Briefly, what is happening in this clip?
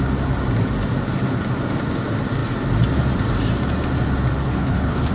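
Audi A6 C5 2.8 Quattro's petrol V6 engine running under load as the car climbs a rough dirt track, its note rising and falling with the throttle.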